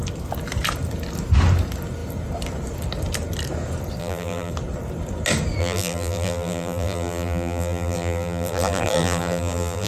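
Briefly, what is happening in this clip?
A metal ladle stirring soup in a stainless steel pot, clinking against the pot now and then with faint sloshing of broth.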